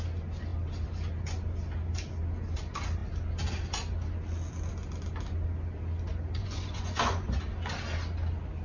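Handling noises of a cardboard frame and wire being worked on a wooden tabletop: scattered light clicks and scrapes, with one sharp knock about seven seconds in as something is set down, over a steady low hum.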